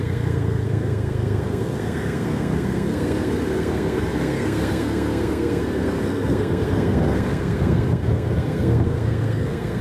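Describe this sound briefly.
Motorcycle engine running steadily while riding, its pitch and level shifting with the throttle, over road noise.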